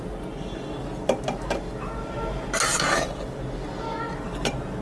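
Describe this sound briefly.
Kitchen utensil knocking and scraping against a metal pressure cooker as boiled rice is spooned in for the first layer of a biryani.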